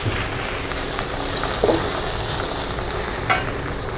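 Mushrooms sizzling in oil in a steel wok while a metal spatula stirs and turns them, with a few sharp clinks of the spatula against the pan. The mushrooms are about half cooked.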